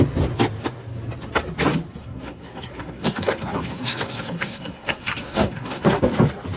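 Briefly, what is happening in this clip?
Plastic shrink-wrap being torn and peeled off a cardboard box: irregular crinkling and crackling.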